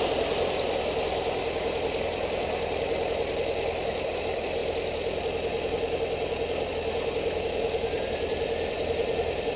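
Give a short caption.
BMW F800GS's parallel-twin engine idling steadily with the bike standing still.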